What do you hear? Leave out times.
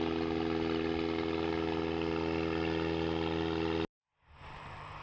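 Avid Flyer light kit plane in flight, its engine and propeller droning loud at a steady pitch.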